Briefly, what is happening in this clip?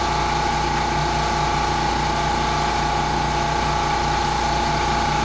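Small air compressor for an airbrush running with a steady hum and hiss.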